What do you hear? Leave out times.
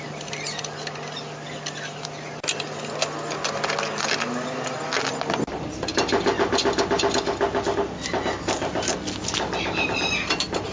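Hand tools on metal and the stock exhaust of a Modenas Kriss 110 motorcycle being unbolted and worked loose. There are scattered metallic clicks and knocks.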